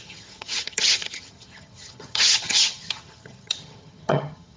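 Trigger spray bottle squirting liquid onto bare skin in several short hissing sprays, the strongest around a second in and a pair between two and three seconds in. A single soft thump near the end.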